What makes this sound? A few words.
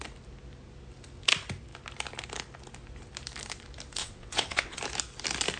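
plastic packaging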